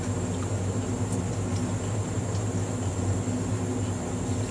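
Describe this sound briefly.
Steady low mechanical hum with a thin high whine above it and a few faint clicks.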